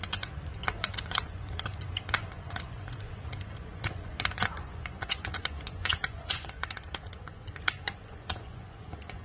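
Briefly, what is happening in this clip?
Wood fire crackling in a wood-burning stove's firebox: sawn wooden boards burning.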